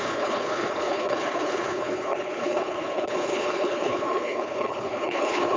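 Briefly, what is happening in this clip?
A motor-driven air tool clearing sawdust off a freshly cut CNC sample piece.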